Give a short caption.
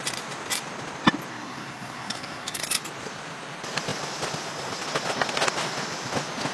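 Camping gear being set up by hand: a string of short clicks, clatters and rustles over a steady hiss.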